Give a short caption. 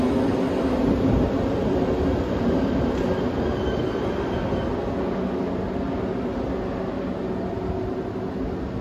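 Trains passing on the main line.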